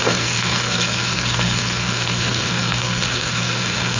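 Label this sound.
frying meat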